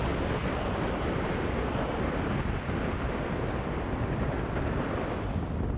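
Steady rushing wind noise on the microphone of a motorcycle-mounted camera at road speed, with the motorcycle's engine running low underneath.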